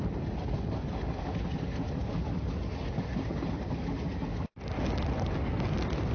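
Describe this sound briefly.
Diesel-hauled passenger train running along the track, a steady rumble and rush of wheel and rail noise.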